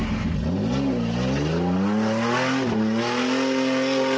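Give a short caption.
A car engine revving hard under acceleration.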